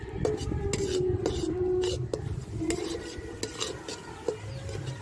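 Steel spatula stirring and scraping scrambled eggs around a metal kadai, with sharp clinks of metal on metal about once a second and the eggs sizzling over the fire.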